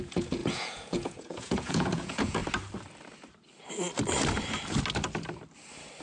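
A bass being reeled in and landed in a net aboard a plastic fishing kayak: a run of knocks, clicks and thumps as the net, rod and fish bump the hull. The knocks come in two clusters, with short quieter gaps between.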